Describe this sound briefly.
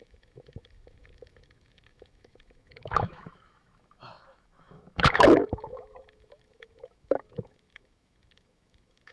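Muffled underwater water noise picked up by a submerged camera, with a faint steady hum, broken by a few loud gurgling water rushes.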